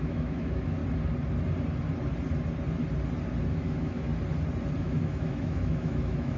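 Steady low rumble of kitchen background noise, with a faint hiss from garlic and dried chili heating gently in olive oil in a frying pan over low heat. The rumble cuts off abruptly at the very end.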